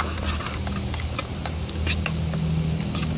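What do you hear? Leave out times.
Hot chocolate being stirred in a steel cup set on a small wood-burning Firebox stove: scattered light clicks from the spoon and the burning sticks over a low steady hum.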